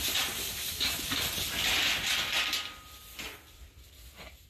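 Young Zwartbles and Suffolk ewes shuffling and jostling in a pen, rustling their straw bedding. It is loudest for the first three seconds, then fades.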